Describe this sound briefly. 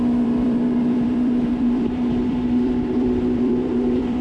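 Yamaha FX HO WaveRunner's four-stroke engine running flat out at a steady pitch, with the rush of wind and water underneath.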